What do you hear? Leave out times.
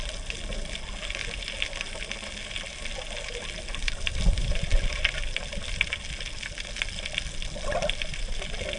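Underwater water noise heard through a submerged camera: a steady fizzing crackle with low, muffled surges of moving water and scattered soft knocks.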